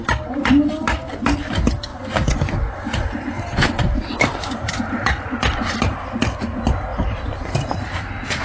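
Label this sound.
wood chopping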